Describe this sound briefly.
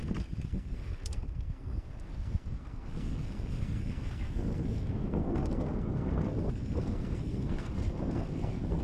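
Wind rushing over a riding camera's microphone and mountain-bike tyres rumbling over a dirt trail at speed, with scattered knocks from bumps.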